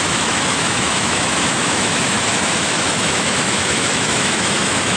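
Water rushing over a weir on the River Wear, a steady, even rush of white water with no change in level.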